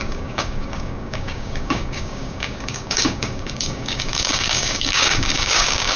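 Foil wrapper of a trading-card pack crinkling as it is handled and torn open, with the sharpest tear a little after the middle. Before it, light clicks of cards being handled.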